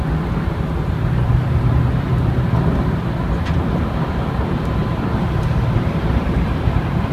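Steady road and engine noise inside a car's cabin at freeway speed: an even low hum with tyre rumble.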